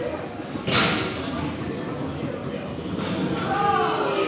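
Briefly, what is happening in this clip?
Foosball play: the ball and the rod-mounted players knock and click on the table.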